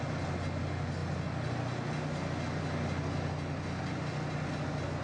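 Loram rail grinder train rolling past, its engines running with a steady low hum under a steady rushing noise.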